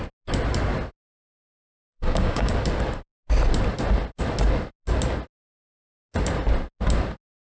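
Computer mouse and keyboard clicks over a low hiss, coming in short bursts that each cut off into dead silence.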